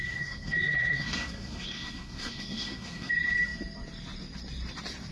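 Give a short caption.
Animal calls.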